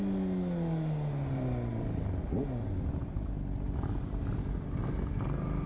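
Sport motorcycle engine, heard from the rider's seat, with its note falling steadily over about two seconds as the throttle is closed and the bike slows. There is a quick rev blip about two and a half seconds in, then a low steady rumble.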